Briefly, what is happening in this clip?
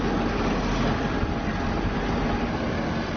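Grimme Varitron 220 self-propelled potato harvester running as it lifts and unloads potatoes: a steady engine and machinery noise with a steady whine over it. The sound changes abruptly a few times.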